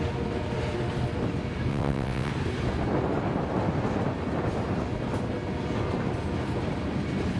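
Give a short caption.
Loaded covered hopper cars of a freight train rolling past, their steel wheels running on the rail in a steady, loud stream of wheel-and-rail noise.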